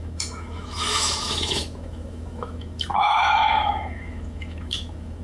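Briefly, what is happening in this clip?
Eating spicy whelk soup with a metal spoon.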